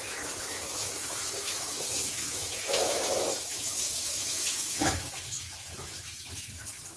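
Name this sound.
shower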